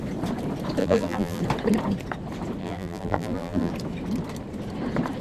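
Indistinct background chatter of many voices, with scattered short clicks and clinks.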